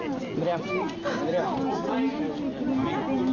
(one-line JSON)
{"title": "Str. Principala, Com. Cerasu, Prahova, Cerașu, Romania - Sunday fair", "date": "2015-10-18 13:00:00", "description": "Walking through a Sunday fair. Recording made with a Zoom h2n.", "latitude": "45.32", "longitude": "26.04", "altitude": "543", "timezone": "Europe/Bucharest"}